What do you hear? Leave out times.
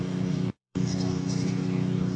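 Many birds chirping and calling over a steady low hum.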